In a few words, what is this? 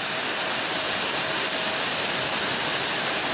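rain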